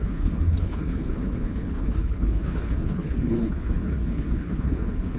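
Double-decker bus heard from inside the cabin: a steady low rumble of engine and road noise. A click comes about a second in, followed by a faint high-pitched tone that holds for about three seconds.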